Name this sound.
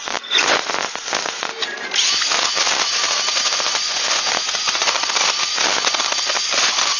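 angle grinder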